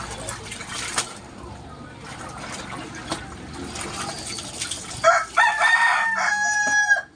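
Splashing and dripping of wet clothes being hand-washed and wrung over a basin of water, then a rooster's long crow of about two seconds, the loudest sound, which cuts off suddenly.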